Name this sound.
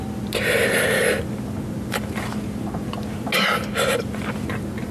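breathing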